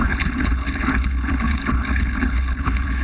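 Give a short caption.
Steady, loud rumble of a mountain bike riding a gravel and dirt forest trail, heard through a bike-mounted action camera: knobby tyres on gravel, frame rattle and wind buffeting on the microphone.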